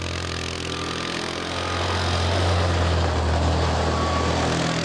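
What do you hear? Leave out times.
Yamaha Rhino 450 side-by-side's single-cylinder four-stroke engine running steadily as the machine drives circles on snow.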